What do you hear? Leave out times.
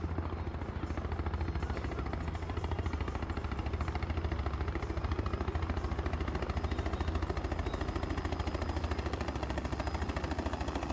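Robinson R66 turbine helicopter coming in to land.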